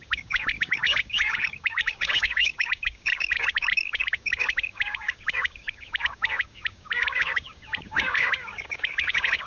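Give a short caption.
Quail calling: a dense run of short calls in quick succession.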